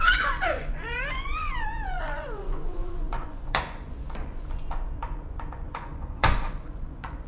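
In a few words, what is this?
gas lighter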